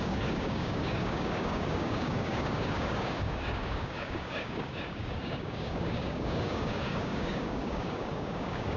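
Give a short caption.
Surf breaking and washing in the shallows of an ocean beach, with wind buffeting the microphone; a steady, loud wash of noise.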